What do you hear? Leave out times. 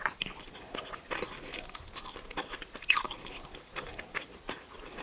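Close-miked mouth sounds of someone chewing tteokbokki rice cakes and fish balls: many short, irregular smacks and clicks in quick succession.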